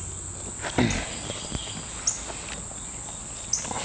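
Insects chirring in a steady, high continuous drone, with a thump about a second in and a few lighter clicks and knocks from handling the plastic generator caps and parts.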